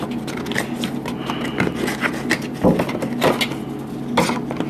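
Cardboard box and plastic packaging being handled as accessories are lifted out: scattered light taps, scrapes and rustles, with a few sharper knocks in the second half.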